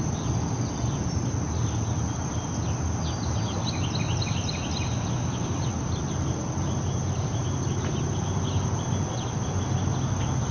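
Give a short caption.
Nature ambience: a steady high insect trill with birds chirping and calling throughout, over a low steady rumble.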